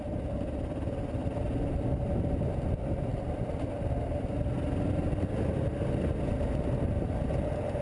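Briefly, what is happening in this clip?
Dual-sport motorcycle engine pulling away.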